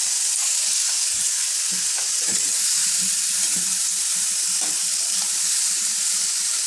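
Chegodi dough rings sizzling steadily as they deep-fry in hot oil in a metal kadai, stirred with a spoon that knocks lightly against the pan, with one sharper click about four and a half seconds in.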